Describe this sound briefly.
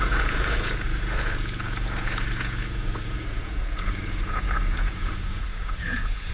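Can-Am XMR ATV engine running steadily ahead while a plastic trash can lid is towed over snow and road, with sliding and scraping noise.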